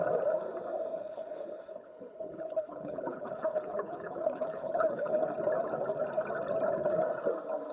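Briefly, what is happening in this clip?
Scuba regulator bubbles heard underwater.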